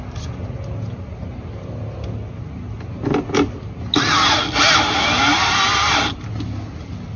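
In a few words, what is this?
power drill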